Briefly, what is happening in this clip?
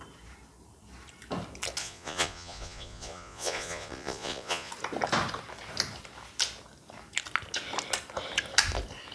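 Close mouth sounds of eating Magnum chocolate-coated ice cream bars: licking and biting into the bars, heard as a string of irregular wet smacks and clicks.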